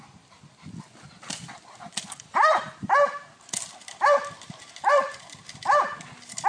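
Dog barking repeatedly while held back by its harness, aroused by a decoy in a bite suit during protection training. After a quiet start come a couple of fainter barks, then a run of about six loud barks, each less than a second apart.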